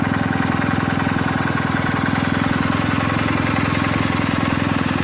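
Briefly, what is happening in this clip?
Kawasaki W800's 773 cc air-cooled parallel-twin engine idling steadily.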